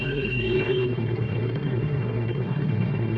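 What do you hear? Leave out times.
Motorcycle engines in slow traffic, running steadily at low speed.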